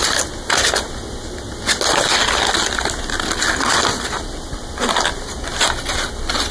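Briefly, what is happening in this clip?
A cat biting, clawing and tearing a sheet of paper.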